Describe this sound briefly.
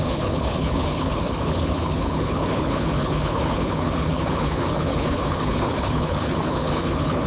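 Small stream rushing down a narrow stone-lined channel, the water churning white over a drop: a steady, unbroken rush, heaviest in the low end.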